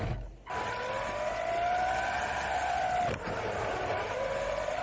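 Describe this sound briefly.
Xinlehong RC car's electric motor whining, its pitch climbing and falling again and again as the car speeds up and slows down, over a hiss from the tyres.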